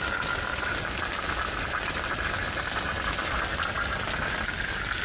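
Single-burner propane camp stove running with a steady hiss while it heats a pot of water for coffee, with rain pattering lightly in the background.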